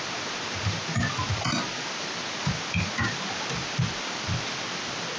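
Computer keyboard being typed on: a string of light, irregular key clicks, then one sharper, louder click near the end.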